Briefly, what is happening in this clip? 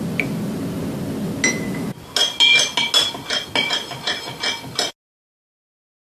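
Metal teaspoon stirring tea in a ceramic mug, tapping its side a few times, faint and spaced out.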